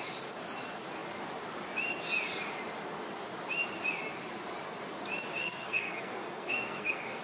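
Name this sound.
bird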